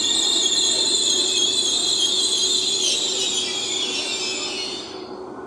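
Hitachi Rock (ETR 521) electric train braking to a stop: a loud, high hissing screech from the brakes over a steady low hum, cutting off suddenly about five seconds in as the train halts.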